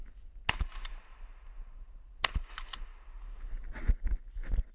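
Two shotgun blasts about two seconds apart, each followed by a short rolling echo, as the hunter fires at wood ducks. A few dull knocks of movement through brush follow.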